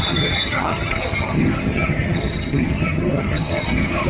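Open-air football practice: voices calling out across the field and a sharp smack about a second in, typical of a football hitting a receiver's hands, over a low rumble.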